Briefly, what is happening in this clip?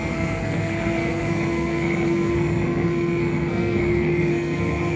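Tractor engine running steadily, heard from inside the cab while driving: an even drone with a constant whine.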